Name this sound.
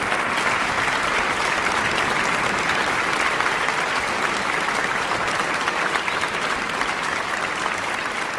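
applause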